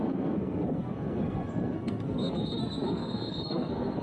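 Outdoor lacrosse field ambience: a steady low rumble of wind on the microphone, with distant players' voices. There is a single sharp click about two seconds in, and a faint high tone near the end.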